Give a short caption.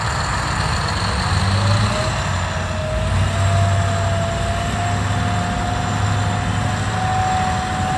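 XCMG XDE130 mining dump truck backing up, its reverse alarm giving repeated steady beeps over the drone of its diesel engine.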